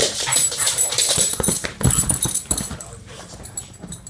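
A small dog making excited play noises while rolling and wriggling about, with scuffling and rubbing. It is loud for about three seconds, then dies down.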